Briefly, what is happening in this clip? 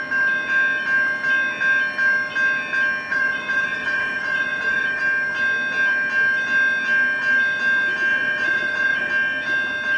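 An Adelaide Metro 4000 series electric train passing close by with a rumbling run and a motor whine falling in pitch.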